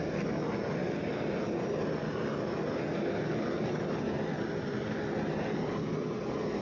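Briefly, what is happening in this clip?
Handheld butane torch burning steadily, its flame played over wet poured acrylic paint to bring up cells.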